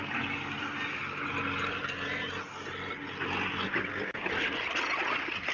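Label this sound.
engine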